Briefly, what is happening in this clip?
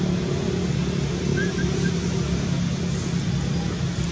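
A motor vehicle engine running steadily, heard as a low, even hum.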